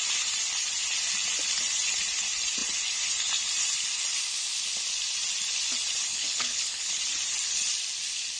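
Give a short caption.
Turmeric-coated fish pieces frying in hot oil in a metal wok, a steady sizzle that keeps up as more pieces are slid into the oil.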